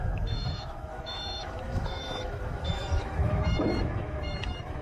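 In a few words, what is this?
recovery truck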